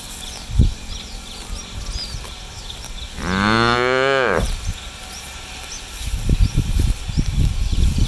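A cow moos once, a single call of just over a second near the middle, rising slightly in pitch and then falling. Low irregular crunching of grass being torn and chewed starts at about 0.8 s and builds toward the end.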